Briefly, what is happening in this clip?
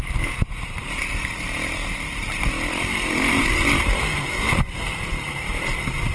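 Dirt bike engine being ridden hard, its pitch rising and falling again and again as the throttle opens and closes, with a few sharp knocks from the bike over bumps.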